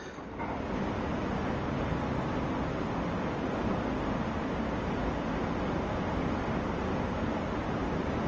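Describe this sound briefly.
A machine running steadily, a constant noise with a thin high whine on top.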